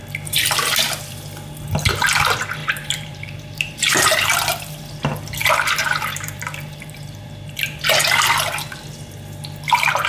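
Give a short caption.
Water poured from a plastic bottle into a drinking glass and the glass tipped into a stainless steel saucepan of sugar, again and again: about eight short splashing pours with pauses between. This is four glassfuls of water being measured onto the sugar for a syrup.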